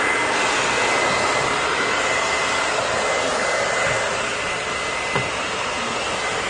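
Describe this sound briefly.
Handheld hair dryer blowing steadily, with a thin high whine over the rush of air.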